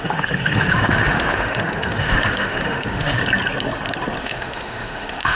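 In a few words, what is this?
scuba bubbles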